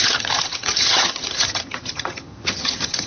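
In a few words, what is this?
foil wrapper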